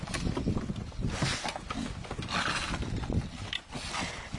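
Bulldog huffing noisily twice while it grips and drags a stick, with a few sharp knocks of the wooden stick against the deck and door frame.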